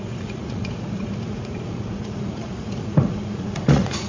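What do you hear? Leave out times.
Small metal clicks and taps from a tubular cam lock and its service jig being handled and fitted together.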